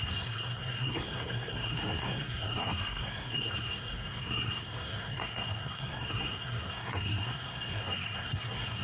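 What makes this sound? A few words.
insects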